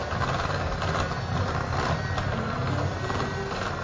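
Electric hand mixer running steadily at high speed, a steady whine with its beaters whirring through butter and sugar in a glass bowl, creaming it until light and fluffy.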